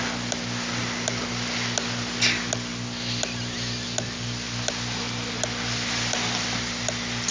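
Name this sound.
ticking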